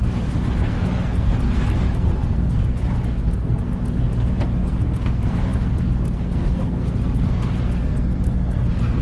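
A boat's engine running steadily while under way, a constant low drone, with water rushing past the hull and wind on the microphone.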